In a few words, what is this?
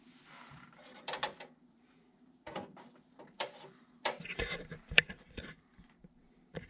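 clicks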